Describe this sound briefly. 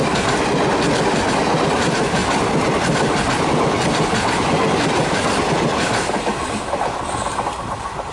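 Indian Railways express passenger coaches passing close by at speed, their wheels clattering steadily over the rail joints in a loud continuous rush.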